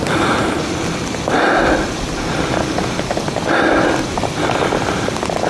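A person breathing hard in a steady rhythm, one loud breath about every two seconds, with faint crunches and clicks of skis and poles in the snow between breaths.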